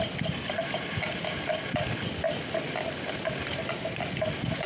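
Water buffalo grazing close by: crisp tearing and crunching bites of grass, about two or three a second.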